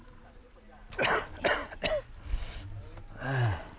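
A sick man coughing three times in quick succession, then a short voiced sound falling in pitch near the end.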